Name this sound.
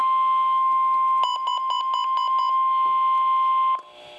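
weather radio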